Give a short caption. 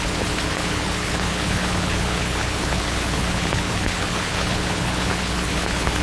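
Steady hiss and low hum of an old film soundtrack, with faint scattered clicks and crackles.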